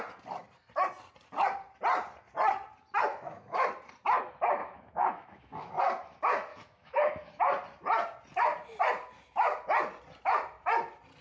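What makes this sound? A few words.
dog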